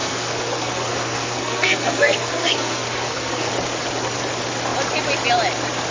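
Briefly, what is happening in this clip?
Inflatable hot tub's bubble jets running: water churning and fizzing steadily over the constant low hum of the air-blower motor.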